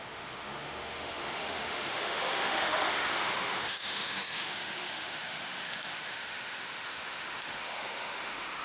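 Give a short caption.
Scania OmniLink CL94UB city bus pulling away on a wet road.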